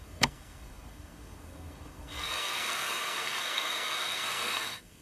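A sharp click about half a second in, then a heat gun blowing hot air onto freshly painted brass spoon lures to dry the acrylic paint. It runs for about two and a half seconds as a steady hiss with a high whine, then cuts off suddenly.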